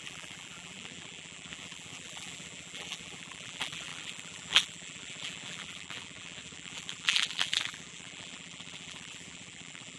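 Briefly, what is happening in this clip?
Steady, high-pitched chorus of night insects.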